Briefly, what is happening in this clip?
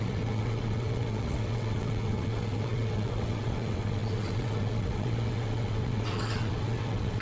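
Automatic pancake machine running with a steady low electrical hum.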